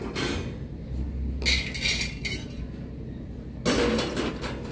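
Thin galvanized steel sheets clattering against the gas stove's iron burner grates as they are laid on and shifted into place, several separate short clanks.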